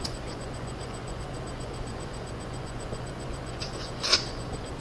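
A few short clicks and smacks of a hard-candy lollipop being sucked, the candy knocking against teeth and lips. The sharpest click comes about four seconds in, over a steady hiss.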